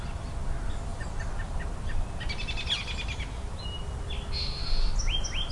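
Several birds calling and chirping: quick sweeping notes, a fast trill about halfway through and rising whistled calls near the end, over a steady low rumble.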